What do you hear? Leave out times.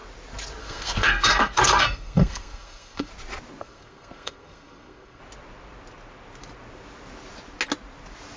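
Clinks and clatter of cookware and tableware being handled, in several bursts.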